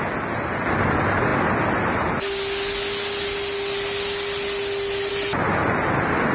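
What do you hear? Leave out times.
A steam cleaner's nozzle hissing as it jets dry steam, the hiss changing abruptly in character several times.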